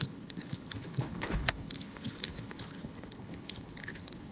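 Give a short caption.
Small dogs gnawing on hard chew sticks: irregular crunching and clicking bites all through, over a faint steady low hum.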